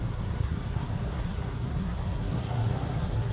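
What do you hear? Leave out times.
Motorbike engine running at a steady speed, heard from on the bike, with wind and road noise over it.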